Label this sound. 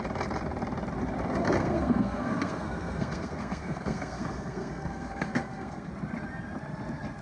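luge cart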